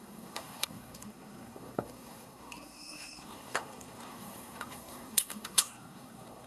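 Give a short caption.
Light scattered clicks and taps of hands handling an optical fiber and a fiber cleaver.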